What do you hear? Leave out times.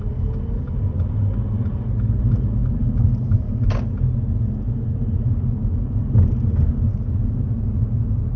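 Car driving on the road, a steady low rumble of road, tyre and engine noise as picked up by a dashcam, with a few brief clicks.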